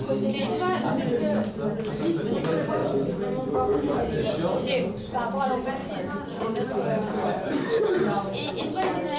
In the Jacques Leclercq classes, a course of english, we are here in a case of practical studies.
Ottignies-Louvain-la-Neuve, Belgium, 11 March 2016, 11:48